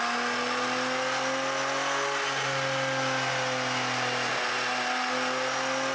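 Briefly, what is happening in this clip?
Porsche 718 Cayman GTS's naturally aspirated 4.0-litre flat-six being revved with the car stationary.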